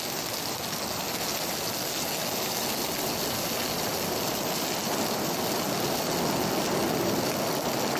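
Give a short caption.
Water spinach sizzling in hot oil in a steel wok as it is stir-fried with a wooden spatula, a steady hiss.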